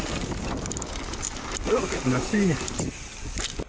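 Wind rushing over the camera microphone and the knobby tyres of a mountain bike rolling fast over a packed dirt trail, a steady rumbling noise. A brief bit of voice comes in about one and a half to two and a half seconds in.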